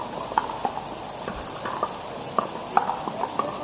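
Pickleball paddles striking the hard plastic ball: sharp, irregularly spaced pops, some louder than others, the loudest about three seconds in.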